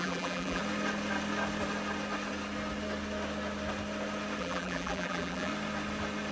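Electric mixer-grinder running at a steady speed, its motor whining loudly over the churn of a thick milkshake mix of ice cream and crushed Oreos in the jar. The motor winds down at the very end, its pitch falling.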